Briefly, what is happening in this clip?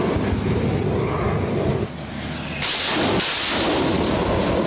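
BM-21 Grad multiple rocket launcher firing a salvo: a loud, continuous roar of rockets leaving the tubes.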